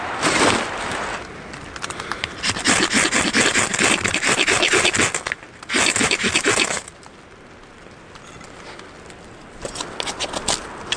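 A knife blade scrapes and shaves dry wood in quick, repeated strokes while kindling is prepared, with a loud scrape near the middle. After that it is quieter, with the faint crackle and ticking of small kindling catching fire.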